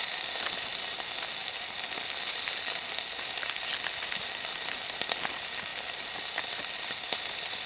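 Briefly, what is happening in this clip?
Bacon frying in a small metal pot.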